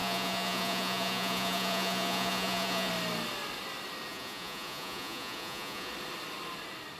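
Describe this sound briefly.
Delta PFC1212DE 120 mm 12 V brushless fan running under a PWM speed controller, a rush of air with a pitched whine.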